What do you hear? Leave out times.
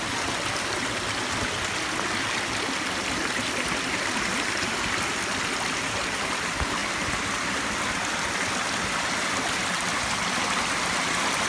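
Steady rushing of flowing water, an even, unbroken noise.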